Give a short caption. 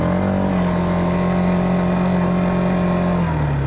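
ATV engine running while the quad is ridden.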